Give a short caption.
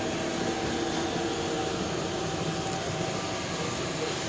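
Inside a Toronto streetcar: the steady rumble and electrical hum of the car running along the street.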